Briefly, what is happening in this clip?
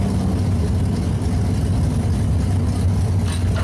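Full-size pickup truck's engine running steadily with a deep low drone while hitched to a truck-pull weight sled, without a hard rev.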